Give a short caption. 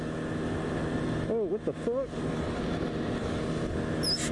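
Kawasaki ZX-6R 636 inline-four engine running at low road speed under wind noise.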